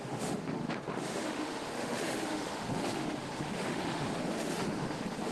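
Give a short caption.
Norfolk Southern double-stack container freight train rolling past close by: a steady, loud rumble of steel wheels on rail with a continuous irregular clickety-clack as the wheels pass over the rail joints.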